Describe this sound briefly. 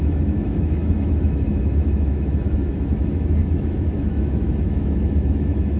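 Cabin noise of an Airbus A320-216 in its initial climb, heard from a window seat beside the wing: its CFM56-5B turbofan engines at climb thrust give a steady deep rumble, with a few faint steady whines above it.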